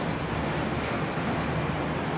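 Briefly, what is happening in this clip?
Loud, steady factory machinery noise with a low hum.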